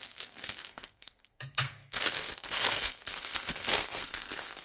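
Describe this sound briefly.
Packaging being handled and crinkled, in several irregular bursts separated by short pauses.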